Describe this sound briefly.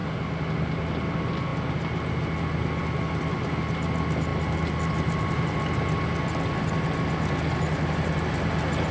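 Rotary snowplow's diesel engine running steadily as its blower throws snow, slowly growing louder.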